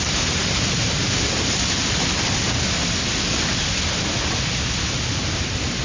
Strong wind through reeds in this exposed surreal place, Woodbridge, UK - Strong wind through reeds in this exposed surreal place